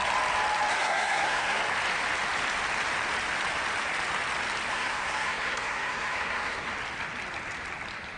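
Audience applauding, the clapping dying away over the last two seconds.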